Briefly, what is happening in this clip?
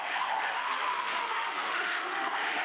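Jet noise from the twin Rolls-Royce Avon turbojets of a de Havilland Sea Vixen FAW.2 flying a display pass.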